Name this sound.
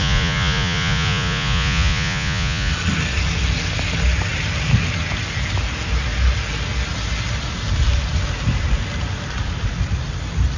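model train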